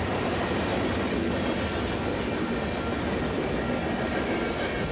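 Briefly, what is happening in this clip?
Union Pacific manifest freight train's cars rolling past a grade crossing: a steady, loud wheel rumble with clickety-clack over the rails and a few brief high-pitched squeaks.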